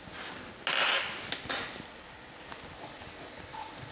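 Kitchenware clinking: two sharp clinks about a second in, the second ringing briefly with a bright tone.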